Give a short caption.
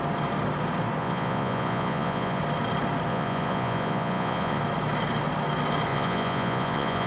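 Vertical milling machine running.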